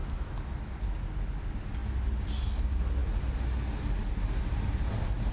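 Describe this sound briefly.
Steady low rumble of a parking garage's background noise.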